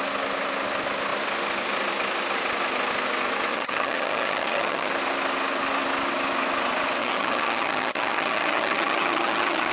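Crane truck's engine running steadily, a continuous hum under a broad mechanical noise.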